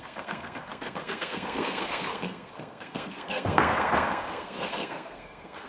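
Bread knife sawing through crusty baguettes on a plastic chopping board: crackling crust and the knife knocking on the board, with a heavier thud about three and a half seconds in.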